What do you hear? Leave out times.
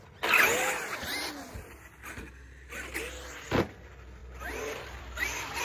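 Traxxas X-Maxx 8S brushless electric RC monster truck driving on concrete, its motor whine rising and falling in repeated bursts of throttle, with tyre noise.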